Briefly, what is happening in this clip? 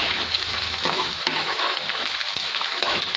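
Sago pearls deep-frying in hot oil in a steel kadhai: a loud, steady sizzle with scattered crackling pops, easing slightly as it goes on. A few light knocks of a metal slotted spoon in the pan.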